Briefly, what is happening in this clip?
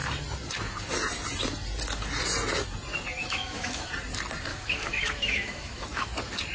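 Close-up eating sounds of chewing a braised duck leg: repeated wet mouth clicks and lip smacks with a few sucking slurps. A bird chirps faintly in the background.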